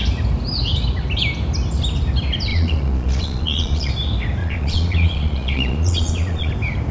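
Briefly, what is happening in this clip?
Several backyard birds singing and chirping in a dense, overlapping chorus of short high calls and trills, with a low, steady hum of town traffic underneath.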